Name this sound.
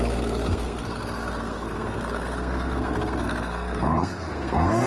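string trimmer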